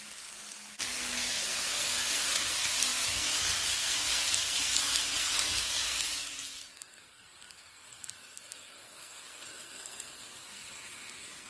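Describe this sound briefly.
N scale model locomotives running along the track close to the microphone: a steady hissing whir of the small motors and wheels on rail with a faint low hum.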